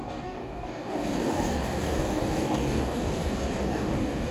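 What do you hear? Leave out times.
Vancouver SkyTrain Expo Line train, a linear-induction-motor metro, approaching along the elevated track.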